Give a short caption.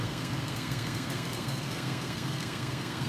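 A homemade rotary rig of small DC motors and spinning arms on an aluminium frame, running at a steady speed: a continuous mechanical whir and hum that does not change.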